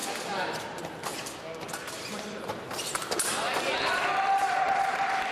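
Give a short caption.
Sabre bout in a large hall.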